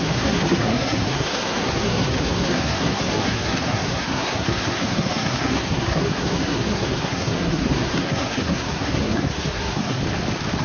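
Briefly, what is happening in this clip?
Dense, loud splashing of a mass of fish thrashing at the surface of the water inside a hauled-in seine net.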